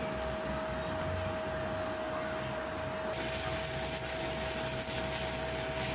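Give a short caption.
Steady whine and hum of a homemade induction heater powered by an inverter welding machine, running under load.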